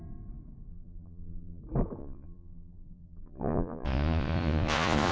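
Sheet-metal gun cabinet hit by a pickup truck: a crash at the start and a second clang about one and a half seconds in, each leaving a metallic ringing. From about three and a half seconds in, a steady rush of the Ford F-350 pickup driving hard on a dirt track.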